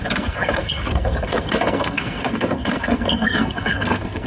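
Irregular light clicks, knocks and rattles from handling the overheated lawnmower as a restart is readied; the engine is not running.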